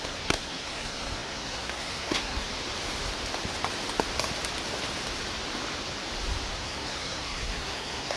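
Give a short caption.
Footsteps through ferns and undergrowth, the vegetation rustling steadily, with scattered snaps and cracks of twigs underfoot. Wind in the trees adds a steady hiss.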